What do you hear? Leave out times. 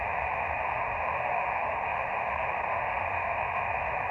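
Steady hiss of an Elecraft KX2 ham radio transceiver's receiver on an open band, with no station coming through. The operator is listening for the next caller.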